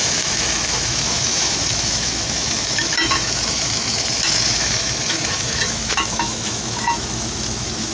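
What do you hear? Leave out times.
Pork ribs sizzling on grill grates over open flame.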